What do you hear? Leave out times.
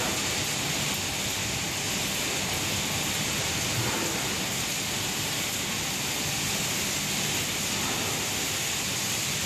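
Steady, loud rushing noise of an industrial dust extraction system's fans and air moving through the ducting, with a faint low hum underneath.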